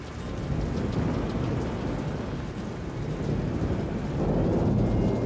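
Thunder rumbling over steady rain, the rumble swelling loudest about four seconds in.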